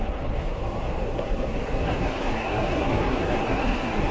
Covehithe, UK - Waves sounding in and around a bleached tree trunk lying on the beach
Covehithe is a beautiful and very surreal spot on the Suffolk coast. The sea is eroding the soft sandy cliff at a speed that makes it look different on every visit. Crops disappear over the top frequently. One time the beach below was littered with onions. On this occasion barley has fallen over but is still growing fine in the landslides. Trees from an old wood lie on the sand and shingle bleached white by waves that scour through the roots and remaining branches. The sculptural forms are amazing.
The sound of the waves can be heard through tide washed trunks by pressing your ear to the wood and be picked up by a contact mic. The contact mic was recorded in sync with normal mics listening to the waves. This track is a mix of the two layers with the mono tree sound in the middle and the sea in stereo either side.